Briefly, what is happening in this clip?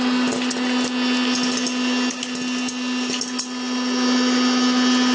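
Electric hot-air popcorn maker running: its fan motor hums steadily, and over it comes a run of light clicks from kernels popping and being blown out of the chute.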